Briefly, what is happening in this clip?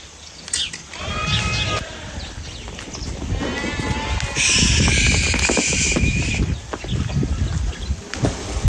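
Sardi sheep bleating again and again, in short rising-and-falling calls.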